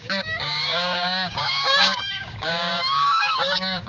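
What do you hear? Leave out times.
White domestic geese honking over and over in quick runs of calls, with a few short pauses.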